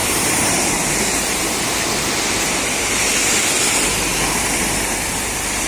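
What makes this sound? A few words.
ocean waves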